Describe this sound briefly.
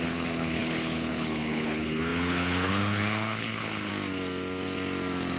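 Petrol brush cutter's small engine running hard, its pitch dipping and rising under load as it cuts tall fodder grass.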